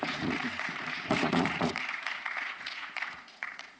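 Congregation applauding, the clapping dying away over the last second or two.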